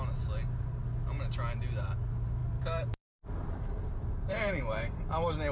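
Steady low hum of an Audi S3's engine and tyres heard inside the cabin while cruising at about 60 mph in fourth gear. The sound cuts out briefly about two and a half seconds in.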